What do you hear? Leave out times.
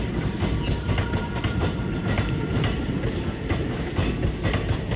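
Passenger coaches of an Indian Railways express train rolling past, wheels clattering steadily over the rail joints.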